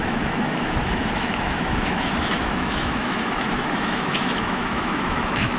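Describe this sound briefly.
Paper booklet pages rustling and crackling in short, scattered rustles as the booklet is handled and a page is turned, over a steady background hiss.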